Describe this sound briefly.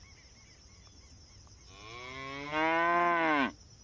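Cattle mooing.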